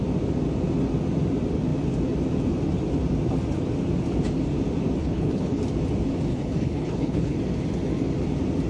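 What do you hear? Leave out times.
Steady cabin noise inside an Airbus A320-232 in flight: an even, low rumble of rushing air and the IAE V2500 turbofan engines.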